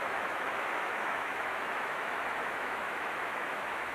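Tennis crowd applauding at the end of a rally: many people clapping together in a steady, dense patter.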